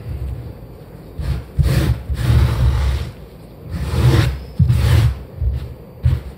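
Flour being poured onto a heap of flour in several short pours: a soft rustling hiss each time, with dull low thuds underneath.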